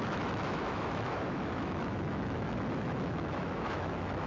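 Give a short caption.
Small propeller plane's engine droning steadily inside the cabin.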